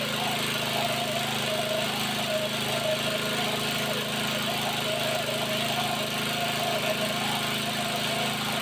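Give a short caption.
Small gasoline engine water pump running steadily at a constant speed, drawing water from a shallow well, with the water gushing and splashing from its outlet.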